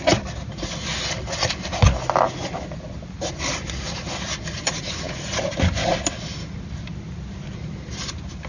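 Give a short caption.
Polaroid SX-70 Land Camera Model 2 handled and unfolded, with a few sharp clicks and snaps of its folding body and parts spread through, and soft rubbing and handling noise between them.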